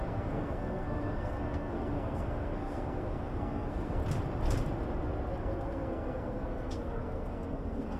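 1998 MAN NG 312 articulated bus under way, its straight-six diesel engine running with a steady drone heard inside the bus. There are a couple of sharp knocks or rattles about four and a half seconds in, and the engine note eases down in the second half.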